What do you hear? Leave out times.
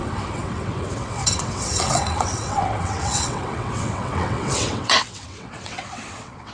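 Crushed Oreo biscuits tipped and scraped from a china bowl into a glass mixing bowl, with clinks and a sharp click.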